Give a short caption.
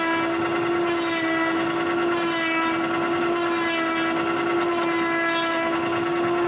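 A fiber drainer and scrubber machine running.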